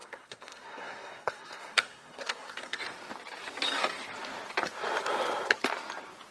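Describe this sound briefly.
Walking sounds from a hiker on a bush track: scuffing, swishing steps and rustling, broken by several sharp clicks or knocks.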